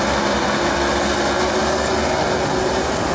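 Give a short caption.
A pack of winged speedway race cars lapping a dirt oval, many engines running hard at once. Their notes rise and fall as the cars accelerate and pass.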